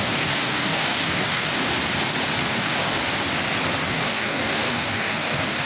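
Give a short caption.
Waterfall pouring over a rock ledge into a pool below: a steady, even rush of falling water.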